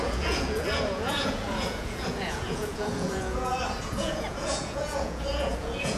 ringo - public viewing: tatort
at sunday evenings, millions of germans are watching Tatort, a very popular crime thriller. more and more it becomes a public event, to go to your favorite pub or club to watch TV.
20 September 2009